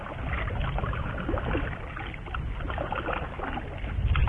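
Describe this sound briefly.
Water splashing and dripping around a small paddled boat as the paddle works the water and a wet cast net is hauled in, with scattered knocks on the hull.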